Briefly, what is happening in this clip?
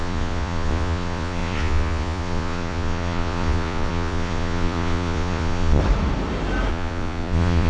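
Wind rumbling on an action camera's microphone over steady outdoor background noise, with no distinct events.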